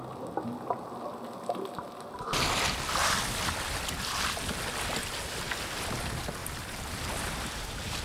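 A dull, muffled underwater wash, then, cutting in about two seconds in, wind on the microphone and open sea sloshing and splashing against a wooden pirogue as a wet fishing net is hauled aboard by hand.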